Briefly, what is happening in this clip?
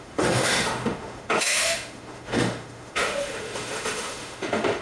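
Cooking pot of boiled rice being taken off a gas stove and handled for draining.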